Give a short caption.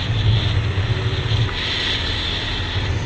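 Honda TRX400EX quad's single-cylinder four-stroke engine running under way, heard from the rider's helmet with wind noise.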